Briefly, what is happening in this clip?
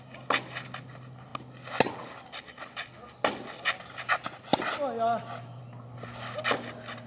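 Tennis rally on a clay court.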